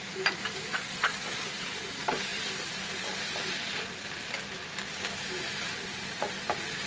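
Chopped onion, tomato and capsicum sautéing in oil in a non-stick frying pan, sizzling steadily as they are stirred with a slotted spatula. The spatula gives a few sharp taps against the pan.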